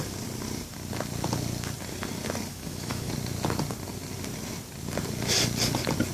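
Domestic cat purring quietly and steadily as it kneads, with a brief scratchy noise about five and a half seconds in.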